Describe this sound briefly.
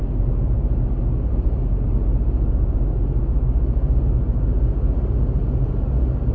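Steady low rumble of a car travelling at motorway speed: engine and tyre-on-road noise, with no change in pace.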